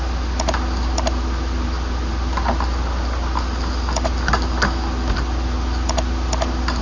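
Computer keyboard keys pressed in scattered single taps and quick pairs, about a dozen in all, as Blender shortcut keys are used. A steady low electrical hum runs underneath.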